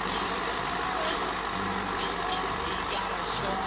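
Diesel engine of a Mercedes-Benz off-road trial truck running steadily as the truck crawls across a steep side slope.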